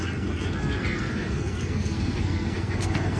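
Outdoor background on an open airfield: a steady low rumble with faint voices of people at a distance.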